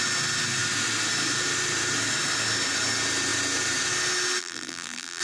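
Cordless hammer drill running at speed, boring a hole through a fascia board with a steady whine. Just before five seconds in it briefly slows and drops in pitch, then speeds up again.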